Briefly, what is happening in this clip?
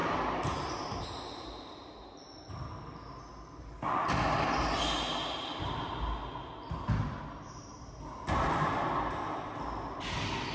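Racquetball play in an enclosed court: about seven sharp smacks of the ball off racquets and walls, spaced irregularly, each ringing out in a long echo.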